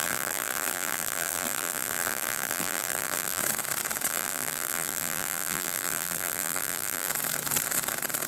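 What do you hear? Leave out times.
MIG welder running short-circuit beads with a steady crackle: the first bead on DCEP (electrode positive), at 375 in/min wire feed and 21 volts.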